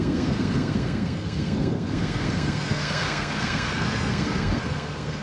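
Wind rushing over the microphone of a camera moving through the air, a loud, rough rumble. A faint steady hum joins about halfway through.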